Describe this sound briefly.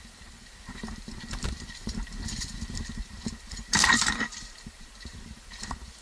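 Mountain bike rattling and clattering down a steep rocky trail, with a low rumble from the tyres on rough ground and scattered sharp knocks.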